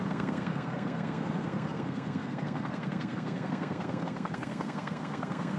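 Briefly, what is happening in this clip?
Boeing CH-47 Chinook tandem-rotor helicopter hovering low, its twin rotors and turbine engines making a loud, steady, dense noise.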